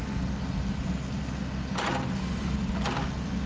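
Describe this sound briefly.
2017 Caterpillar 302.7D CR mini excavator's diesel engine running steadily as the boom, arm and bucket are worked, with a few sharp knocks from the working machine.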